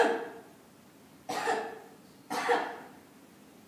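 A person coughing three times: one cough at the start, then two more about a second and a half and two and a half seconds in, each short and sudden.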